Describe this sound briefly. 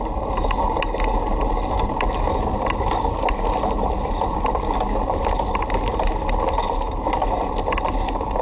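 Bicycle rolling along a cracked asphalt street: a steady, muffled rumble of tyres and wind, with frequent small rattles and clicks from the bike and camera mount jolting over the rough surface.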